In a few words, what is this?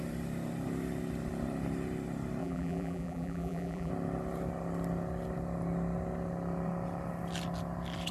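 motorboat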